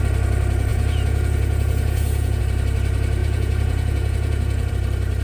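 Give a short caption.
Tractor engine running steadily while pulling a ridging implement through dry soil, slowly fading as the tractor drives away.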